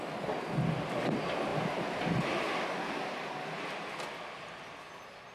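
City street traffic noise, with a few low thuds like footsteps in the first half. The noise swells and then fades away over the last few seconds.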